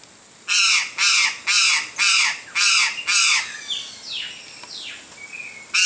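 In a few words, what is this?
aracari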